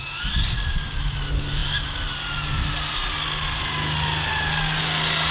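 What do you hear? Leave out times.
High-pitched whine of a 6S brushless ARRMA RC car's motor at speed, with tyre hiss.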